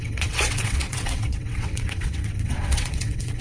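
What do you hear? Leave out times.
Paqui One Chip Challenge foil pouch crinkling and crackling in irregular bursts as it is torn open and handled, over a faint steady low hum.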